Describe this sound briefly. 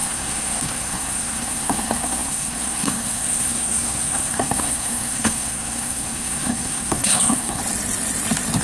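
Shrimp and vegetable soup boiling in an aluminium saucepan, a steady bubbling hiss. Scattered sharp clinks and knocks sound as pieces of eggplant and okra are dropped into the pot.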